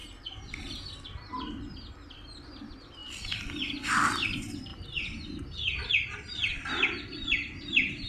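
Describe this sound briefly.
Chickens peeping.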